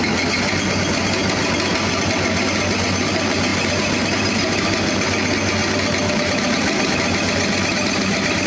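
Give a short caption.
Diesel engines of a Komatsu PC200 hydraulic excavator and a dump truck running steadily as the excavator loads the truck.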